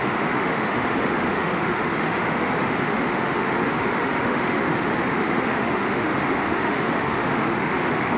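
Steady, even rush of a swollen, fast-flowing river.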